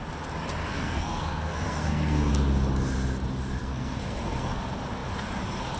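A motor vehicle's engine hum passing, swelling to its loudest about halfway through and then fading, over steady wind and rolling noise from a moving bicycle. A couple of sharp clicks.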